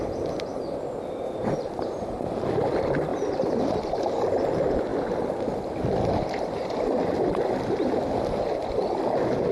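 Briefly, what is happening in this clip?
River water gurgling and lapping against an inflatable kayak's hull as it drifts.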